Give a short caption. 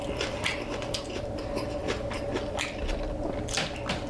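Close-up chewing and crunching of hard-shell tacos: a run of small crisp crunches and wet chewing sounds.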